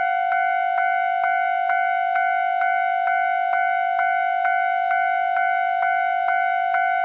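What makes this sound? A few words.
level crossing alarm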